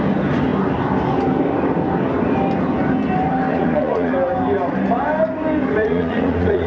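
Dark-ride soundtrack from the ride's speakers: character voices with sliding, swooping pitch, more of them in the second half, over a steady low hum.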